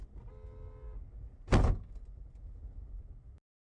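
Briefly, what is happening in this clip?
Car's engine and road rumble heard from inside the cabin.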